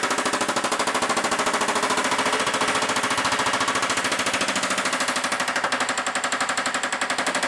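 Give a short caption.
Small Yoder power hammer with thumbnail shrinking dies pounding a sheet-metal panel, shrinking the edge. A few separate blows come first.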